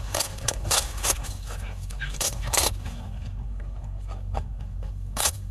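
Rabbit gnawing on a crunchy treat stick held out to it: short, sharp crunching bites come in small clusters, about a second in, around two and a half seconds in, and again near the end.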